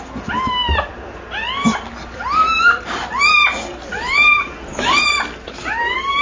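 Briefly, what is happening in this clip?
Newborn puppies crying in a whelping crate.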